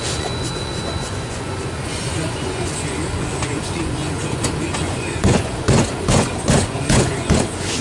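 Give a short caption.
Open hands smacking a leather seat cover stretched over a truck's rear seat cushion, to work the cover down into place over the foam.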